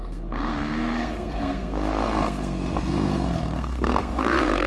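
Motocross bike engine revving, its pitch rising and falling again and again as the rider works the throttle and shifts on the track. It gets louder about four seconds in.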